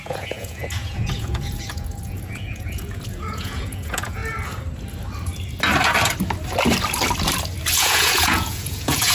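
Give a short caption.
Pork intestines being washed by hand in a metal pan of water.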